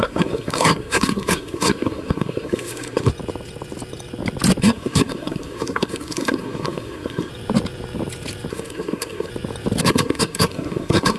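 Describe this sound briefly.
Curved 5.11 Talon knife blade slicing a green bell pepper into strips, the edge knocking irregularly against a bamboo cutting board in sharp taps.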